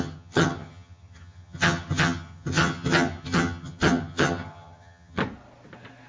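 Hammer striking a carpet stair tool, driving the carpet down into the stair crease: sharp knocks about two a second for the first few seconds, then a few single strikes spaced out near the end.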